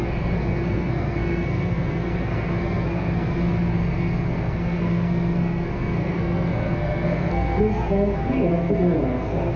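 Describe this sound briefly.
Inside a Toronto Rocket subway car on TTC Line 1 as it pulls into a station and stands at the platform: a steady low rumble and hum from the car's running gear and ventilation.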